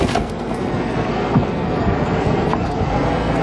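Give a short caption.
Steady rushing wind noise on the microphone, with a few clicks and knocks from a plastic wheelie-bin lid being lifted and a car's fender liner dropped in.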